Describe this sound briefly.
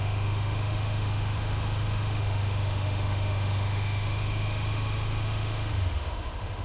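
Sport motorcycle engine running as it is ridden slowly.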